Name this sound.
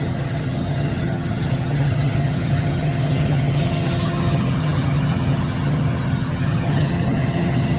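tractor engine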